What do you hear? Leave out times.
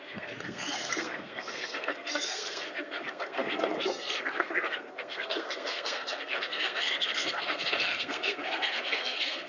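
A mixed flock of gulls and ducks calling over one another in a dense, continuous din of squealing gull cries and quacks, the birds crowding close at a feeding.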